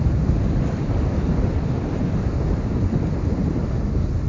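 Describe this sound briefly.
Wind rushing over the microphone of a cross-country skier's body-worn camera as the skier glides along a groomed track, a steady low rumble and hiss.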